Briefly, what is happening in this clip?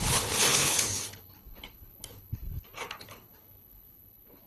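Carriage of a hand-operated flatbed knitting machine being pushed back and forth across the needle bed, knitting plain rows.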